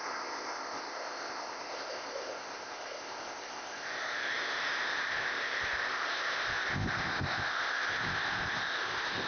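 Rushing water of the Jermuk waterfall, a steady dense hiss that grows louder and brighter about four seconds in. Low rumbling bursts come in around seven to eight seconds.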